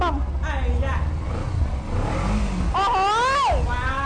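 A motorcycle engine running under a woman's speech, with a steady low hum and a brief rev about two seconds in.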